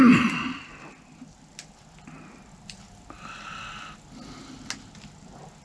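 A brief vocal sound from a man at the start, then soft rustling of printed paper sheets being handled, with a few small clicks.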